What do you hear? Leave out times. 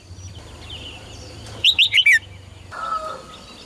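Red-whiskered bulbul calling.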